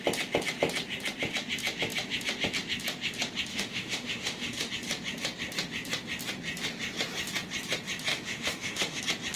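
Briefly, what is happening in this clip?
Electric flopping-fish cat toy running on a wooden floor: its motor-driven tail flaps, and its joints clatter and tap in a fast, even rhythm of clicks. The clatter comes from joints that squeak and rattle for lack of lubrication.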